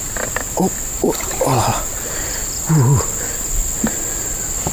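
A man's short grunts and wordless exclamations, several in the first three seconds and one near the end, while fighting a hooked fish, over a steady high-pitched insect drone.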